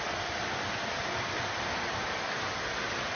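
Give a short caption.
Lionel O-gauge model trains running on three-rail metal track: a steady whirring rumble of motors and wheels that does not let up.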